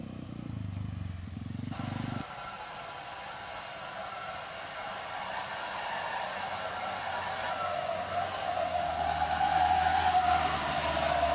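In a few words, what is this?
truck engine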